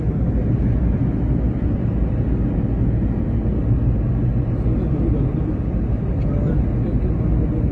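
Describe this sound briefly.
Steady low road-and-engine rumble of a car travelling at highway speed, heard from inside the moving vehicle.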